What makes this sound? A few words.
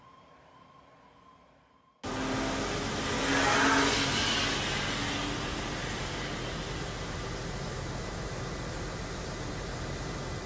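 siren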